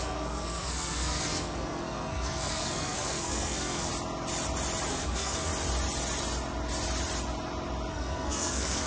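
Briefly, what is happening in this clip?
Compressed-air paint spray gun spraying in a steady hiss that breaks off briefly a few times as the trigger is let go between passes, over a steady motor hum.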